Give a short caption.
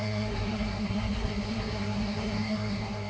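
Quadcopter drone's motors and propellers humming steadily in flight, heard from a camera mounted on the drone itself.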